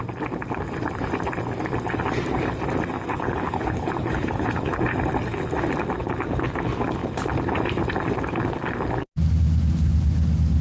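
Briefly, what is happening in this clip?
Pot of water with fettuccine at a rolling boil, bubbling and crackling.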